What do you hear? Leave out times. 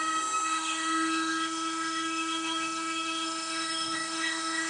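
Handheld trim router, used as the spindle of a home-built CNC machine, running at high speed with a steady high whine as its bit carves MDF.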